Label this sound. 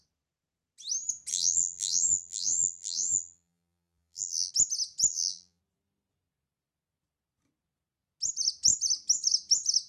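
sunbird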